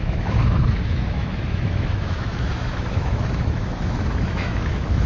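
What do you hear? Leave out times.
Wind buffeting the microphone over the steady wash of sea water along a boat's hull.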